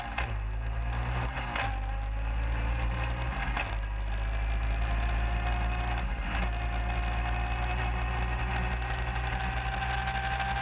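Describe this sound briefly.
Suzuki 250 QuadSport ATV riding over grass, picked up at the front suspension: its single-cylinder engine running under a heavy low rumble of wind and vibration, with rattling.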